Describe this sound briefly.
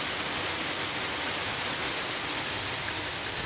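Heavy rain pouring down on a road, a loud, even hiss.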